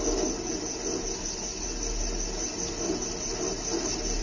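Antique burin fixe faceplate lathe turned by hand at its flywheel, running steadily while the fixed graver cuts a pocket into a watchplate, with the wooden handle on the flywheel squeaking.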